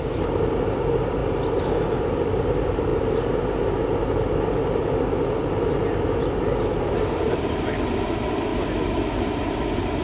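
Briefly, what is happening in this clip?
Scaled-down industrial oil burner firing: the burner motor runs and the atomized oil burns in a large open flame, making a loud, steady rushing noise.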